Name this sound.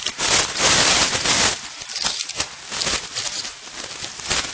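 fabric rustling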